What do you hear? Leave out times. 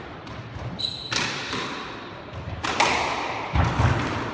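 Squash ball being struck by rackets and smacking off the court walls during a rally: a string of sharp hits, irregularly spaced, each ringing out in the court's echo.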